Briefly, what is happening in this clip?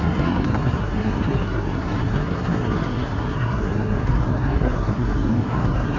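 Steady road noise heard from inside a moving car: tyres on a wet road surface with the engine underneath.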